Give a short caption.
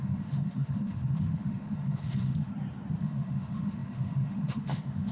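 Fine-tipped ink pen scratching on paper in short, irregular hatching strokes, with a few sharper ticks as the nib touches down, over a steady low hum.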